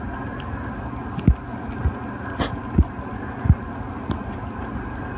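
A faint steady hum with a few dull low thumps about a second apart, the first the loudest.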